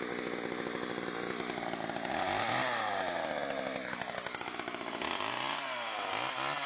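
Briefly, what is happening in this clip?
Craftsman Solid State two-stroke chainsaw with a 14-inch bar cutting through a couch.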